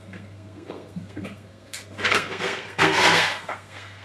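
Kitchen handling noise: a few faint knocks, then three loud rustling, scraping bursts in the second half, like a drawer or cupboard being worked and things moved about.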